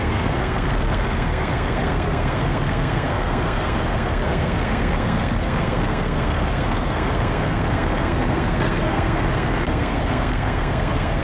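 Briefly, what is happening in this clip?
Steady road and engine noise inside a moving car's cabin, a constant low rumble that does not rise or fall, with a few faint ticks.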